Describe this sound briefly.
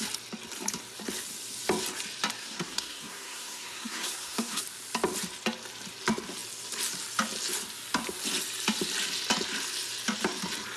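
Bone-in beef pieces with onion and spice masala sizzling as they fry in an Instant Pot's stainless steel inner pot, stirred with a spoon that clicks and scrapes against the pot over and over. The meat is being browned (bhuna) to drive off its raw smell.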